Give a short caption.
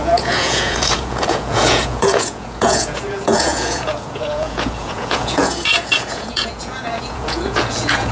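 Metal spoon clinking and scraping against a stainless steel bowl while scooping and mixing bibimbap, in short, irregular knocks.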